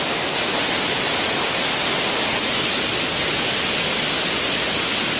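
Steady rushing of a river current and small waterfall close by: an even hiss of flowing water with no change in level.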